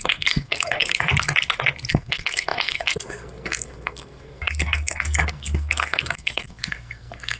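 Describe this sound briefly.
A kitten lapping beef broth from a glass bowl close to the microphone.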